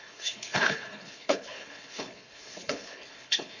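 Light handling sounds: a run of about five short knocks and clatters, spaced irregularly, as objects are set down and moved on a table.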